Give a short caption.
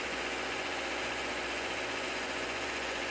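A steady engine hum and running noise from the SL Ginga train moving off slowly, heard from a passenger car; the coaches carry their own diesel engines to help the steam locomotive.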